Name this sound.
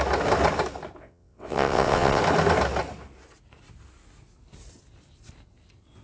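sewing machine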